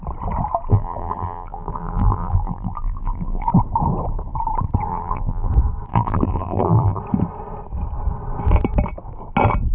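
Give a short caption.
Muffled underwater rumble and gurgling from a camera submerged in a river.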